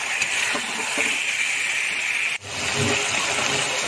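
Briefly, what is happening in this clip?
Marinated mutton pieces in masala and oil sizzling steadily as they fry in a kadhai during the bhuna stage.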